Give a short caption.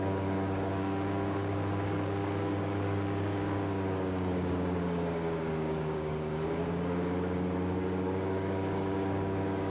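SeaRey amphibian's engine and pusher propeller droning steadily, heard from inside the cockpit.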